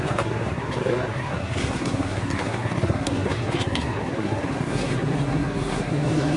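A steady low mechanical hum, like engine or motor noise, runs throughout. Scattered light clinks and knocks come from a metal ladle and ice against large glass drink jars as a drink is scooped into a plastic bag.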